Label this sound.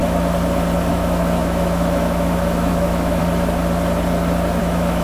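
drone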